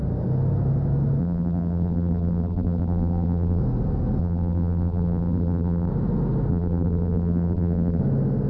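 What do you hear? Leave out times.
Khlong Saen Saep canal express boat's engine running loud and steady under way.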